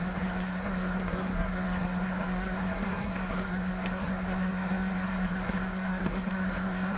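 Sea-Doo jet ski engine running at steady revs, a constant hum under a rushing hiss of water and wind.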